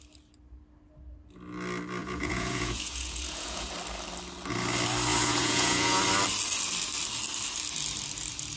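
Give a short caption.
Flex shaft rotary tool running with a sanding disc, grinding a lapis inlay down flush with a gold ring.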